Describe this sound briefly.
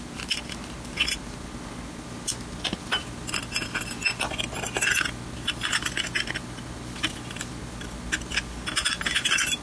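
Small metal parts and hand tools of a vintage speedometer being handled on a workbench: light clicks, clinks and scrapes in scattered clusters with pauses between, over a faint steady hum.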